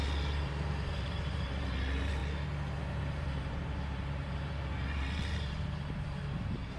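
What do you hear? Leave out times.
Caterpillar 120 motor grader's diesel engine running steadily as the grader works gravel aggregate with its blade.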